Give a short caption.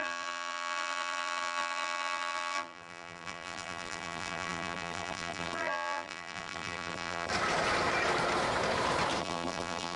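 Narrow-gauge diesel locomotive sounding its horn.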